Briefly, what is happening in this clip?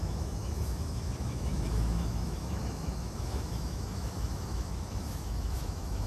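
A steady, high insect chorus over a low rumble.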